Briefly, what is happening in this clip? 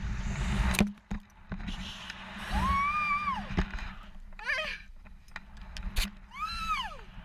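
A woman screaming during a rope-jump free fall and swing: about four long, high-pitched cries, one wavering.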